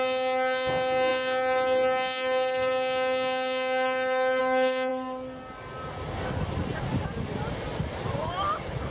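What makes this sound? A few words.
horn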